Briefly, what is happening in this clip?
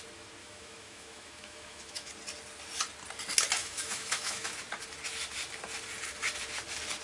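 Sheets of printing paper and tissue interleaves rustling and sliding as they are lifted and turned over in a cardboard archival box, with a run of small ticks and taps.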